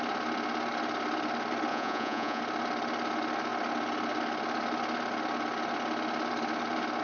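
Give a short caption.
Movie projector running: a steady mechanical whirr with a fixed set of tones that does not change.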